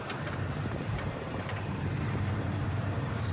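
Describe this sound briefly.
A John Deere combine's diesel engine running, heard close by with wind noise on the microphone.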